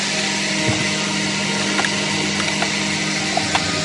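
A steady low hum, with a few faint small clicks as a screwdriver works at the wiring inside a plastic vacuum cleaner housing.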